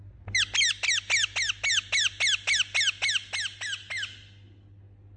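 A rose-ringed (Indian ringneck) parakeet giving a rapid run of about fourteen harsh, chirping calls, about four a second, each sliding down in pitch. The calls start suddenly under half a second in, loudest at first, and fade a little before stopping near the end.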